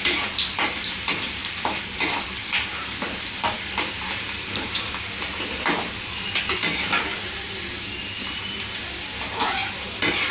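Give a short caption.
Whole spices frying in hot oil in a kadai, stirred with a metal spatula that clicks and scrapes against the pan.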